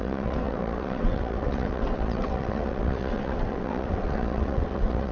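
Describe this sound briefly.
Wind rushing over the microphone of a moving bicycle, mixed with the rumble of its tyres on an asphalt path, with a faint steady hum underneath.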